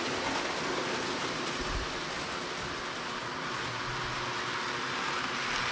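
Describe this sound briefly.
A Lionel O-gauge model train running on the track.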